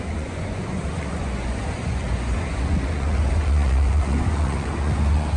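Wind rumbling on the microphone, a steady low rumble that swells about halfway through and eases near the end.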